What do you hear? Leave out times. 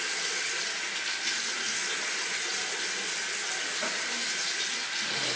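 Bathroom sink tap running steadily, water pouring into the basin.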